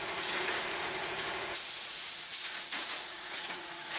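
P510T automatic form-fill-seal bagging machine running with a steady mechanical hum; a little under two seconds in, a loud steady hiss starts and holds.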